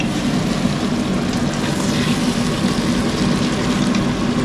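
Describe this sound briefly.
Chopped tomatoes sizzling in an electric pressure cooker's steel inner pot.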